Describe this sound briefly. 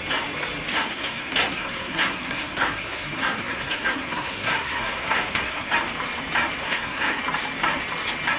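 Ruston Hornsby stationary diesel engine running slowly and steadily.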